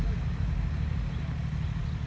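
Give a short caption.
Steady low rumble of a diesel freight train's locomotives.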